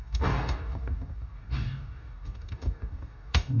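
Computer keyboard being typed on in short, irregular runs of key clicks, as code is entered.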